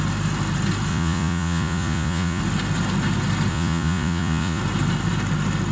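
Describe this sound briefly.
John Deere 5055E tractor's diesel engine running steadily as it pulls and drives an old one-row corn picker through the corn, with the machinery's noise over the engine hum.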